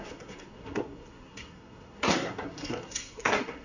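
Plastic Lego bricks being pried apart and handled: a run of small clicks and knocks, with a louder clatter about two seconds in and another shortly before the end.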